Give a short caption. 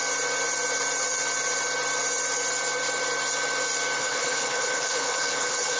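Sandblasting: the blast gun in a sandblasting cabinet hisses steadily as abrasive grit scours the rust off a steel billhook blade, with a steady whine and low hum underneath.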